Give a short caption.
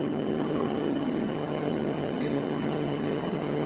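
South Western Railway Class 455 electric multiple unit pulling into the station alongside the platform, growing louder as it draws near.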